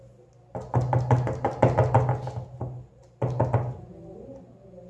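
A quick run of sharp knocks and taps lasting about two seconds, then a shorter run about a second later: plastic tubs and a plastic spoon knocking on a countertop as soap paste is spooned and pressed into them.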